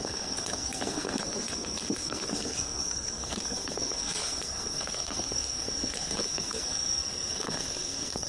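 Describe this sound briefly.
A steady high-pitched insect drone, with scattered sharp clicks and knocks throughout.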